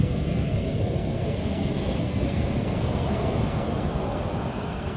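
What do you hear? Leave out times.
Ocean surf breaking and washing up a sandy beach.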